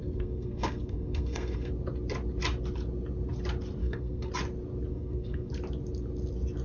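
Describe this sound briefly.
Close-up chewing of a mouthful of apple pie: soft crunching with scattered sharp mouth clicks, over a steady low hum.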